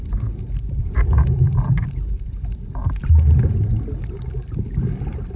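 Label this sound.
underwater water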